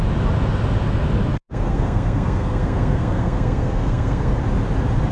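Steady loud rumble of a ferry underway, with wind buffeting the microphone; it cuts out for a moment about one and a half seconds in.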